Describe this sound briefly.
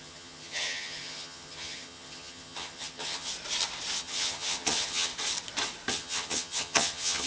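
A 2-inch angled palm paintbrush brushing water-based primer onto a wooden tabletop: quiet, repeated swishing strokes.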